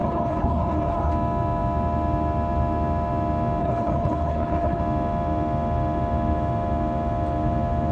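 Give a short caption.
IAE V2500 turbofan engine of an Airbus A320 during the climb after takeoff, heard inside the cabin: a loud, steady drone of several held tones over a low rumble.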